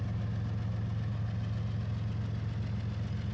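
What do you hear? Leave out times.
Diesel freight locomotives running with a loud, steady low engine drone.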